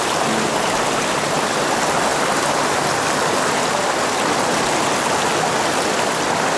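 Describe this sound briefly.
Mountain stream rushing steadily over boulders through shallow white-water rapids.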